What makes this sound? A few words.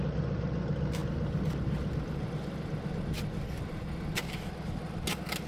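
engine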